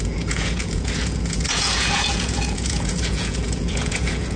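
Plastic serving spoon tapping and scraping as butter-toasted bread cubes are spread over a meat filling, with one louder rustling scrape about one and a half seconds in.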